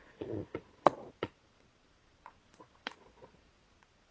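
A few faint, sharp clicks and taps spread over a few seconds: fingers handling a stiff picture book held up close.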